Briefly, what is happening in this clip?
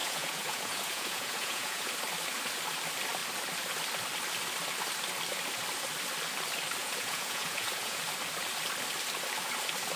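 Stream water running steadily, an even rushing sound.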